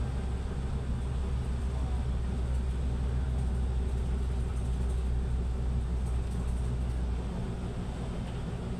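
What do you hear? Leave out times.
City bus heard from inside while driving: a low engine drone with road and tyre noise.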